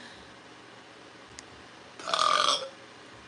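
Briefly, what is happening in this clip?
A woman belching repeatedly: several long burps and runs of short, choppy ones.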